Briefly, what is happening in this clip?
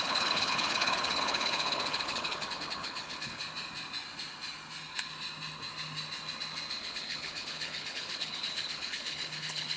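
Small live-steam garden-railway locomotive running with its train.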